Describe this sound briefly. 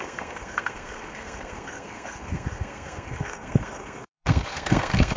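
Metasport BLV-0 surface ski lift's haul rope running over the tower's roller sheaves: a steady rolling noise with light clicks.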